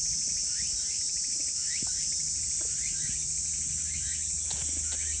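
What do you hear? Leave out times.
Steady, high-pitched chorus of insects, with scattered short chirps.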